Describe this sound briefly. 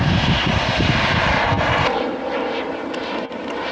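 Twin ATJ-170ti model jet turbines of a giant-scale RC MiG-25 running at high power.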